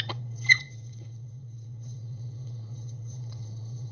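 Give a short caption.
Capuchin monkey giving short, high-pitched squeaks.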